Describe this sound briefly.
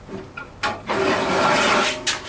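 A single light knock.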